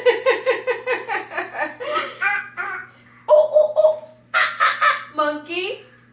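A voice laughing in a fast run of pitched pulses, about six a second, for some three seconds. A few shorter pitched calls follow, the last one rising near the end.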